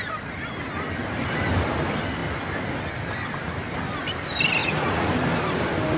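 Surf breaking and washing over a rocky shore, with birds calling over it. There is a louder cluster of calls about four and a half seconds in.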